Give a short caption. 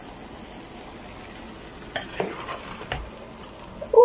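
Spatula stirring and scraping a vegetable-and-egg tomato sauce in a non-stick frying pan, with a faint frying sizzle underneath and scattered light scrapes and taps.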